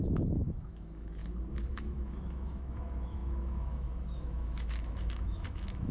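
Cat chewing wet food from a plastic bowl: scattered small wet clicks. Two brief low rumbles, the loudest sounds, come just after the start and again at the end, over a steady low hum.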